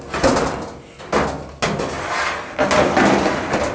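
A steel dryer drum bumping and scraping against the dryer's sheet-metal cabinet as it is guided back into place: several sudden metal clunks, with rubbing between them.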